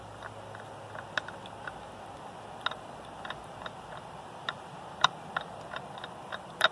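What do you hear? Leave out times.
Loose stamped steel torque arm clicking against the flats of an eBike hub motor axle as it is rocked back and forth by hand, in faint irregular clicks.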